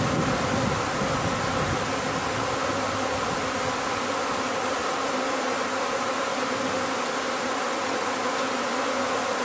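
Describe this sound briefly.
Honey bee swarm buzzing: a steady, dense hum of many bees in the air.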